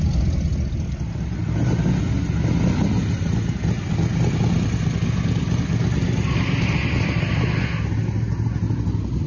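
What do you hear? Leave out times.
Hot-rod pickup's exposed V8 engine rumbling loud and deep as it drives past and pulls away.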